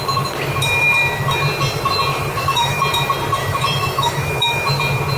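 Small bells clinking irregularly over a low steady rumble.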